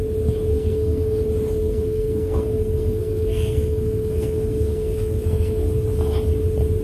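A steady single-pitched hum, with a low rumble beneath it and a few faint soft ticks.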